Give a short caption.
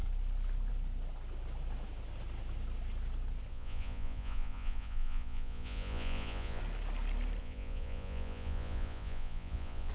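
Ford Ranger pickup's engine running at low speed off-road, with the revs rising and falling several times over a constant deep rumble, and scattered knocks from rough ground.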